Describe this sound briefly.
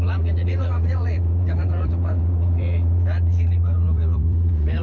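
Honda Brio heard from inside its cabin while being driven at speed on a circuit.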